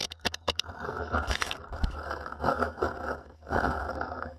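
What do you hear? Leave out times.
Action camera scraping and knocking against grass during a dive and roll.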